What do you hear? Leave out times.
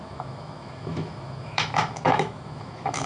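Screws being driven by hand to fasten a microwave turntable motor to a wooden base.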